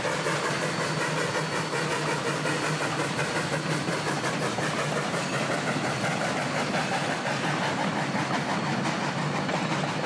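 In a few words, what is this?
steam locomotive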